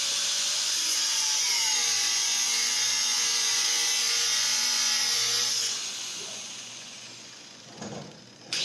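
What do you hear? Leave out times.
Angle grinder cutting a metal tube clamped in a vise.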